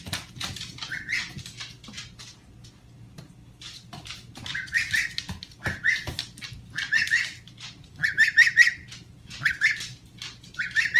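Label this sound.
gosling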